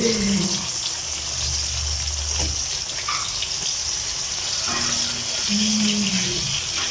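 Coated chicken pieces deep-frying in hot oil in a wok: a steady sizzle, with a couple of faint clicks along the way.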